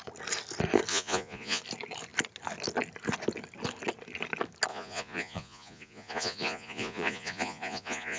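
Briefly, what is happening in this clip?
Close-miked chewing of Sichuan-style tangsuyuk, battered fried pork in a spicy sauce: a dense run of crisp crunches and chewing clicks.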